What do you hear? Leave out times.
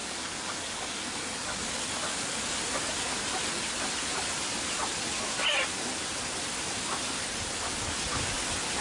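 Steady outdoor hiss.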